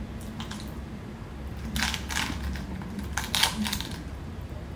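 Fork scraping and clicking against a bowl while scooping up salad: a few faint scrapes and clicks, the loudest about two seconds and three and a half seconds in.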